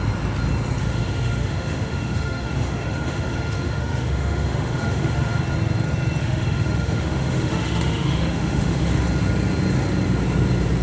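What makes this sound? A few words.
engine rumble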